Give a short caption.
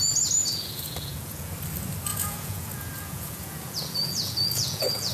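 A songbird singing two short phrases of quick, high, downward-sweeping notes.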